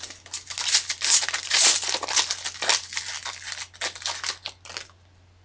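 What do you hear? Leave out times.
Foil wrapper of a Bowman Chrome baseball card pack being torn open and crinkled by hand.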